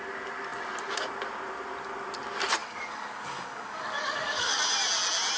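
Soundtrack of a horror skit playing through a phone's speaker: a steady hum with a single sharp click about two and a half seconds in, and a hiss that grows louder near the end.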